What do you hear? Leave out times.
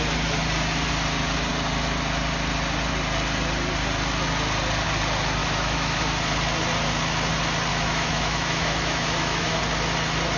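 An engine idling steadily.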